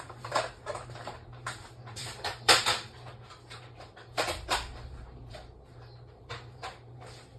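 Scattered clicks and knocks of objects being handled, the loudest about two and a half seconds in, over a steady low hum.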